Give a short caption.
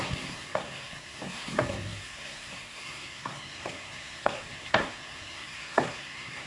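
A metal spoon stirring in an earthen clay pot, with irregular light clicks and scrapes as it knocks against the pot, over a faint sizzle. The spice powders are being mixed into the onion-tomato masala frying in oil.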